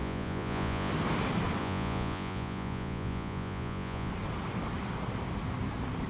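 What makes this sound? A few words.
ambience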